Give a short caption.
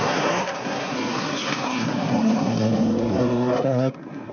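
Mitsubishi Lancer Evolution X rally car's turbocharged four-cylinder engine at full throttle as it passes close by, the pitch rising and falling through gear changes.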